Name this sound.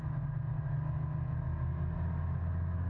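truck engine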